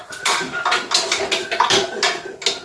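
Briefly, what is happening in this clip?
Welding cable plugs and leads clicking and knocking as they are handled and pushed into the front sockets of a small inverter welder on a perforated sheet-metal trolley.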